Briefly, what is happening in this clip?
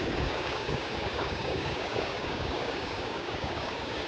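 Surf washing steadily onto the beach, with wind buffeting the microphone as an uneven low rumble.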